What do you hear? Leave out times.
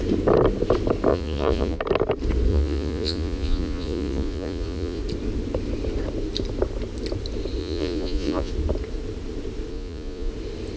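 African grey parrot crunching and nibbling a biscuit with its beak.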